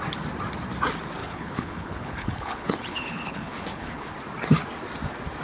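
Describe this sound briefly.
Dogs play-wrestling and padding about on artificial turf: faint scattered taps and scuffles of paws and bodies.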